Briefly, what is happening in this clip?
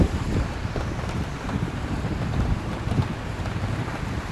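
Steady rain on a wet city street: a constant hiss of rain and tyres on wet pavement over the low rumble of passing traffic.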